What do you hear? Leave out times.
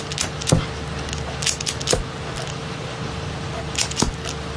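Irregular sharp clicks and light taps from a disposable lighter and small parts being handled while heat-shrink tubing is shrunk. They come in small groups.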